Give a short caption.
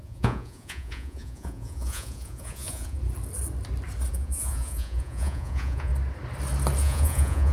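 Small clicks, knocks and rustles of hands working a cymbidium orchid into a plastic pot and pressing potting mix around its roots.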